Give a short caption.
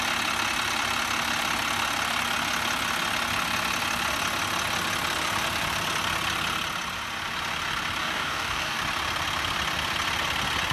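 International DT466 inline-six turbo diesel idling steadily, heard close up at the open engine bay.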